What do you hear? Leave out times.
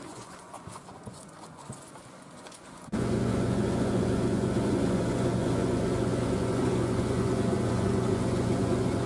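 A boat's outboard motor running steadily at speed, with water and spray rushing past the hull.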